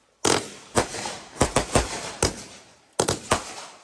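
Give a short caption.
Consumer firework cakes firing.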